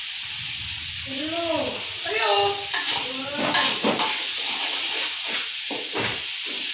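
Spice paste sizzling in hot oil in a metal wok, with a spatula scraping and clicking against the pan as it is stirred; the clicks come mostly in the second half.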